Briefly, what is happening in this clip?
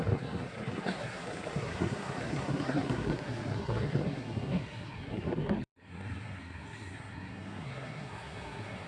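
Busy city street traffic.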